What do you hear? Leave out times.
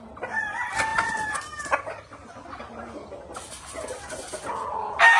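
Gamefowl roosters crowing again and again, some crows overlapping, with clucking in between.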